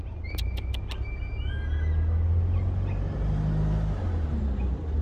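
Low rumble of a car engine close by, swelling in the middle and easing off again, with a few short high chirps and a quick run of four sharp clicks about half a second in.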